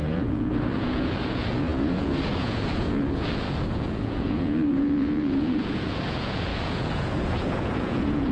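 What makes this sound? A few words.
motorcycle engine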